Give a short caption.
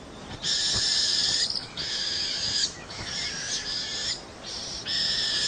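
Northern hawk owl fledglings begging for food.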